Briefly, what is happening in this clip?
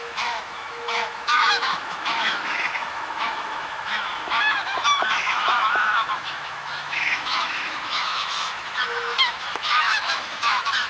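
A flock of wild geese honking in flight, many overlapping calls in a continuous chorus.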